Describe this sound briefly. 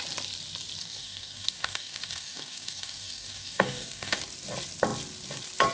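Chopped garlic sizzling in butter and oil in a stainless steel pan, stirred with a wooden spoon that knocks against the pan several times, each knock ringing briefly.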